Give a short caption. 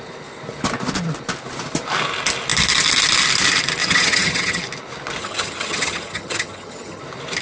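Centennial hop pellets poured from their bag into a plastic tub on a kitchen scale.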